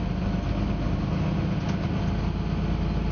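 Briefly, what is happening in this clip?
Inside a LiAZ-5292.65 city bus.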